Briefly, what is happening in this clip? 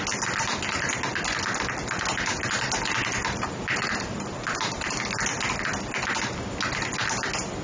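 Continuous typing on a custom mechanical keyboard with modded Orange Alps switches fitted with SKCL yellow stems, PBT keycaps, a brass plate and an aluminium case: a dense run of key clicks with a few short pauses.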